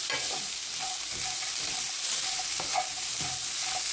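Dried anchovies, walnuts, garlic and shishito peppers sizzling in a hot pan as they are stir-fried with a wooden spatula, with two sharp knocks, about a quarter second in and about three seconds in.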